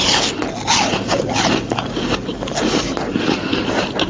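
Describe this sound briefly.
Close-up crunching of a crisp red apple being bitten and chewed.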